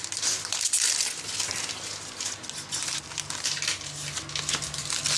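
Plastic-foil trading-card booster pack wrapper torn open and crinkled by hand: a dense run of crackling rustles, loudest in the first second or so, then sparser rustles as the cards are drawn out of the pack.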